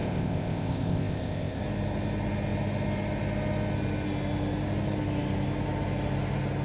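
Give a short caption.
Komatsu PC350LC hydraulic excavator digging: its diesel engine runs steadily under load, the engine note dropping and rising again as the hydraulics work the boom and bucket.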